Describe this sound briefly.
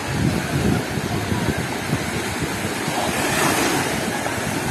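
Small sea waves breaking and washing up a sandy beach, a steady surf, with wind buffeting the microphone.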